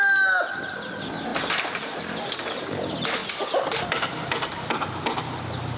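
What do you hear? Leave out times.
A broad knife chipping and scraping at a split bamboo tube: many short knocks and clicks. Later, a rooster crows.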